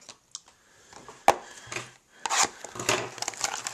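Trading cards slid and set down on a wooden tabletop, with one sharp tap about one and a half seconds in. From about halfway through comes the crinkle of a foil-wrapped card pack being picked up and handled.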